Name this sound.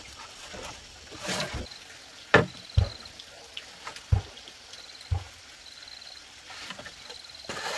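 bamboo poles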